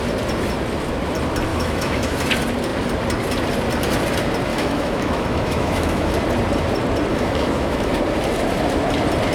Shore View, Shore Rd, Lamlash, Isle of Arran, UK - Storm Brendan
The sound of the wind making the ropes and other lose bits bash against the masts. Recorded with Zoom H2n.
Scotland, United Kingdom